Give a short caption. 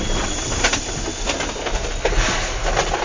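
Cabin of a Seibu 2000 series electric train standing at a station: a low steady hum with scattered light clicks and knocks.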